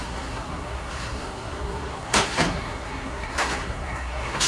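Ramrod sliding in the PVC barrel of a potato cannon, packing the foil projectile down: three short scraping swishes over a low background rumble.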